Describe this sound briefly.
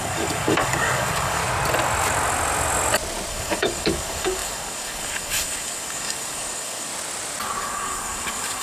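Hand tools and steel suspension parts clinking and clanking as a stabilizer link is unbolted from a Peugeot Partner's front suspension.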